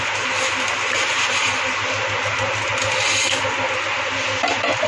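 Water heating to the boil in a steel pot on a stove, a steady bubbling hiss. Near the end, a few sharp knocks as a plate is tapped against the pot's rim to tip vermicelli in.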